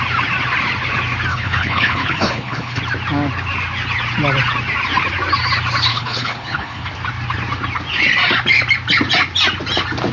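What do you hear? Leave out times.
Dense, continuous clucking and chatter of a large flock of 35-day-old broiler chickens, over a steady low hum.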